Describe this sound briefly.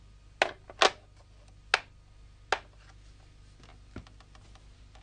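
A handful of short, sharp clicks and knocks at uneven intervals over faint room tone.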